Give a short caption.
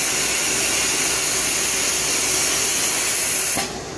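Laser die-board cutting machine cutting plywood: a steady hiss of air.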